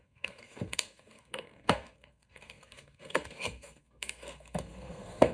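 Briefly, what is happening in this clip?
Packing paper crinkling and rustling as cardboard product boxes are handled and pulled out of a shipping box.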